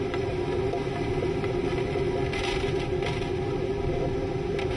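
Hurricane-force wind and rain lashing against glass, heard from inside as a dense, steady noise with a low hum underneath. There is a sharp knock just after the start and a smaller one about half a second in.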